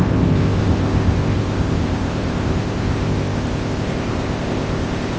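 Loud, steady rushing of a nearby waterfall, heard from inside a rock tunnel beside the falls, with its deep rumble strongest.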